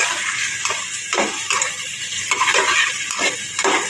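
Chopped tomatoes, onions and spices sizzling as they fry in oil in a pan, while a slotted metal spatula stirs them, with repeated scraping strokes against the pan.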